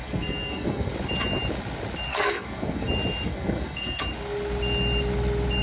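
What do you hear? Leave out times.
Komatsu PC35MR-2 mini excavator's diesel engine running while its boom, arm and bucket are worked.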